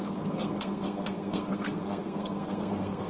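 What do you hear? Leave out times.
Eating by hand: fingers squishing rice and roast chicken and mouths chewing, heard as a string of small wet clicks and smacks over a steady low hum.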